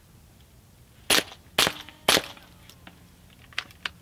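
Three suppressed shots from a semi-automatic .22LR rifle fired through a home-built aluminum monocore suppressor, about half a second apart, each a sharp crack with a short tail. The noise of the semi-auto action cycling and gas leaking out adds to each shot.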